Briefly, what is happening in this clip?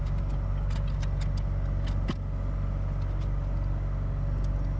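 Diesel engine of a CAT skid-steer loader idling steadily.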